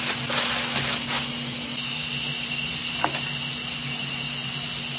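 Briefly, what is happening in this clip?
A steady machine hum with a hissing noise over it.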